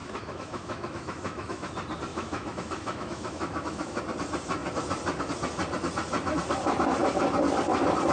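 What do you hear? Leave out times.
Miniature steam locomotive approaching and passing with its train, its chuffing and the clatter of wheels on the rails growing steadily louder.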